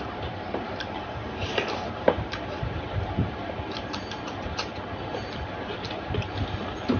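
Close-up eating sounds: fingers squishing and mixing rice into curry on a metal plate, then mouth and chewing sounds after a handful is eaten, with scattered small wet clicks throughout.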